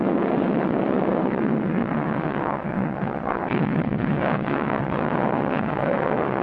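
Continuous battle noise of gunfire and explosions: anti-aircraft guns firing and bombs bursting, with several sharp reports in the middle and a falling whistle near the end.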